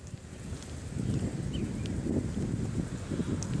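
Wind buffeting a phone's microphone while cycling: an irregular low rumble that grows louder about a second in.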